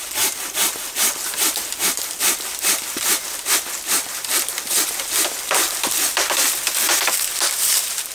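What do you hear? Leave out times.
Folding pruning handsaw (Silky Big Boy 2000) cutting through a fallen tree trunk in repeated rasping strokes, with a few sharper cracks.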